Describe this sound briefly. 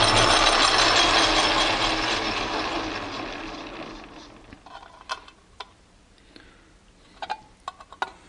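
Atlas metal lathe running steadily while taking light cuts on a small brass rod.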